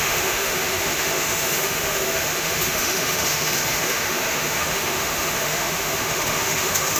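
Wet flour batter for fried snacks being squished and sloshed by hand in a plastic basin as water is poured in, with faint splashes, over a steady background hum of traffic.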